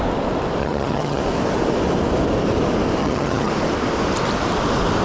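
Ocean surf washing up the beach, with wind buffeting the microphone: a steady rushing noise that cuts off suddenly at the end.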